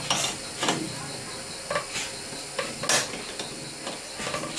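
A screwdriver working inside the print mechanism of an Epson TM-U220 dot-matrix receipt printer: scattered small plastic and metal clicks and scrapes as a part is pried loose. There is a scrape right at the start and one sharper click about three seconds in.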